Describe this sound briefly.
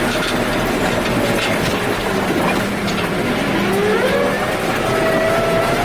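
Case IH Farmall 115U tractor's diesel engine running, heard from inside the cab.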